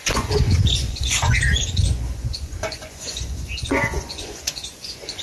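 Low, uneven rumbling noise on the microphone while people walk across bare earth, with faint bird chirps in the background. About four seconds in there is a short metallic clink with a brief ring as a vessel on a wooden stand is handled.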